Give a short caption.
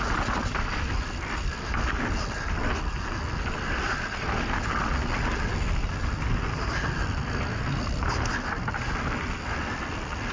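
Mountain bike riding down a bike-park trail: wind buffeting the microphone, with tyres rolling over dirt and the Canyon Strive's chain and frame rattling.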